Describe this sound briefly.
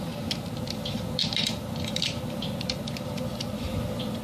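Lego bricks and Technic parts being handled and pressed together: scattered small plastic clicks and rattles, a few of them louder, over a faint steady hum.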